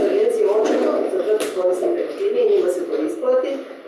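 Speech only: a woman talking continuously to the room.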